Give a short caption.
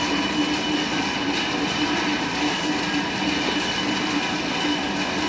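Cherry-Burrell granulator running steadily as it grinds lumps of white material into powder: a loud, even machine whir with a few held tones.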